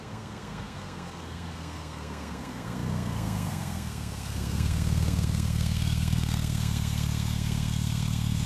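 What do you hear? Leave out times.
2008 Porsche 997 Turbo Cabriolet's twin-turbo flat-six through a Fabspeed Maxflo muffler and HJS sport catalytic converters.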